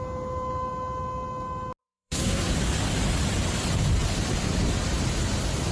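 Flash-flood water rushing, with a steady two-pitched hum over it. After a brief dropout about one and a half seconds in, a much louder, even rush of muddy floodwater pouring down a street takes over and carries on to the end.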